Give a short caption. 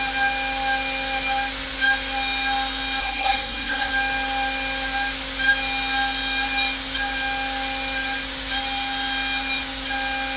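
Hermle five-axis CNC mill roughing aluminium: a steady milling tone made of several constant pitches over a hiss.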